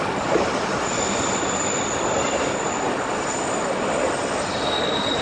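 Train running on the rails with a steady rumble, and a faint high squeal from the wheels twice.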